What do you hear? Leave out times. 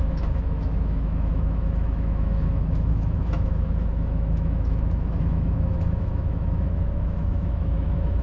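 Volvo FH 540 truck's diesel engine running steadily under road noise at highway speed.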